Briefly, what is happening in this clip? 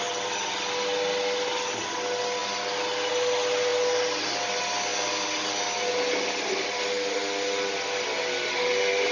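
Upright vacuum cleaner running steadily.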